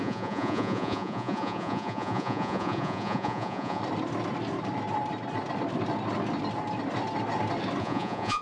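1904 Fowler road locomotive's steam engine running, heard from the footplate, with the steady clatter of its motion and gearing. Near the end there is a sharp click, and the sound briefly drops.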